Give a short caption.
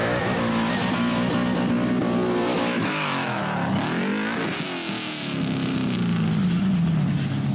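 A rock bouncer buggy's engine revving hard on and off, its pitch climbing and dropping several times.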